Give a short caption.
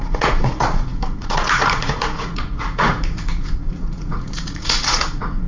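Hockey card pack wrappers and box cardboard being handled, torn open and crinkled in a run of irregular crackles and rustles.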